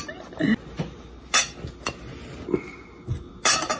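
A serving spoon clinking against a ceramic bowl and plates as rice is served: scattered light clicks with two sharper clinks, the louder one near the end.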